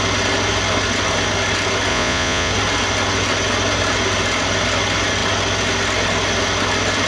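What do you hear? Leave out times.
Milling machine spindle running flat out at 1600 RPM while a 3 mm high-speed-steel ball-nose end mill cuts a shallow groove, about half a millimetre deep, across a metal soft-jaw blank.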